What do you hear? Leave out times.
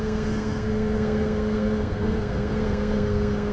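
Kawasaki ZX-10R inline-four sport-bike engine with a Graves race exhaust, pulling in gear.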